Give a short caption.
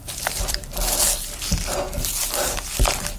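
Food being worked in a glass mixing bowl.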